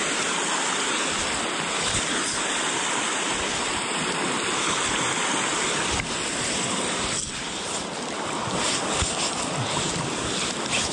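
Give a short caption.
Wind and small waves lapping at a stony lake shore, a steady rushing noise.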